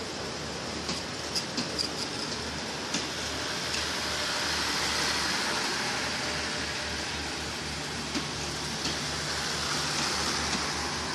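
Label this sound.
train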